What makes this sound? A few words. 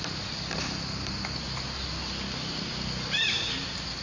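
insects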